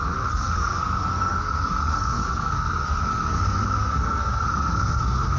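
Chorus of 17-year periodical cicadas: males calling together in one steady, unbroken drone, with a low rumble underneath.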